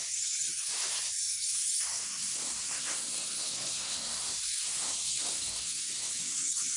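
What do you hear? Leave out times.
Gravity-feed paint spray gun hissing steadily as compressed air atomises paint onto a metal panel.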